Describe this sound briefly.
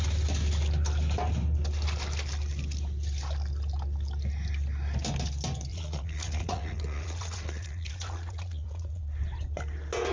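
Scattered clinks and knocks of large roofing sheets being picked up, handled and carried, some with a brief metallic ring.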